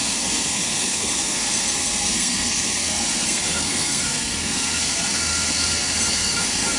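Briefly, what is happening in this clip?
Steady hiss of steam from a standing BR Standard Class 9F 2-10-0 steam locomotive, with a thin steady high tone running through it.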